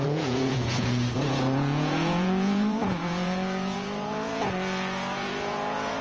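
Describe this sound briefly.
Rally cars driven hard on a wet tarmac stage, their engines revving up and down with gear changes and lifts for the corners, over a hiss of tyres on the wet road. Later on an engine climbs steeply through the revs several times as a car accelerates away.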